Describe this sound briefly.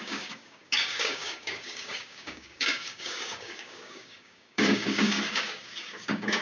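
Plates and pots being handled and set down on a shelf unit: irregular clinks, knocks and clatter of kitchenware, with a few brief ringing notes.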